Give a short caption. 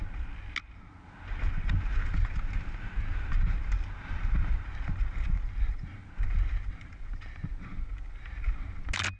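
Downhill mountain bike ridden fast over a rough, dry dirt trail, heard from a helmet camera: constant wind buffeting on the microphone with the tyres and frame rattling over roots and rocks. Sharp knocks stand out a few times.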